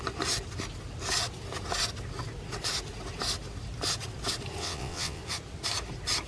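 Plastic oil filter cap on a Ford 6.0L Powerstroke diesel being screwed down by hand onto its housing: a run of short scrapes, about two or three a second, as the cap threads turn and the hand regrips it.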